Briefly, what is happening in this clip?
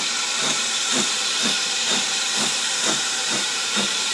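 BR Standard Class 4MT 2-6-0 steam locomotive No. 76017 starting away with a passenger train. Steam hisses steadily from its open cylinder drain cocks.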